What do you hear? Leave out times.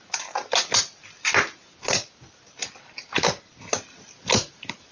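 Hands kneading and pressing a large mass of thick slime in a plastic tub, giving irregular wet squishing pops and clicks with a few louder snaps.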